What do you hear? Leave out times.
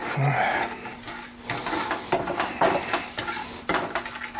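A slotted spatula scraping and tapping around a stainless steel frying pan as a thin sauce is stirred in it, in small irregular clicks and scrapes.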